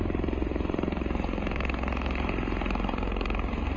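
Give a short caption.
Two Bell Boeing MV-22B Osprey tiltrotors flying low past with their nacelles tilted up: a loud, steady beat of the big proprotors over the drone of their turboshaft engines.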